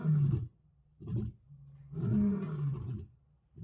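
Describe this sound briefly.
Lions roaring in a long territorial bout.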